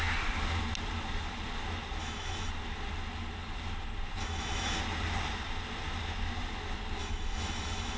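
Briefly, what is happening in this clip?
Wind buffeting the microphone of a camera moving fast downhill, a steady low rumble.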